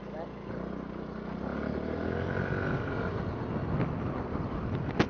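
A small motor scooter's engine idles at a standstill, then pulls away about half a second in. Engine and road noise build as it gets under way. A single sharp click sounds near the end.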